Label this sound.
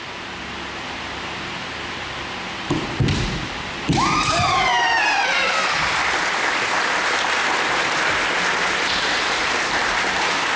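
kendo bout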